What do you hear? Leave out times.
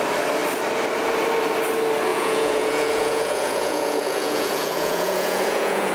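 Forage harvester working beside idling tractors, blowing chopped grass into a silage trailer: a steady, dense mechanical noise with a steady hum running through it.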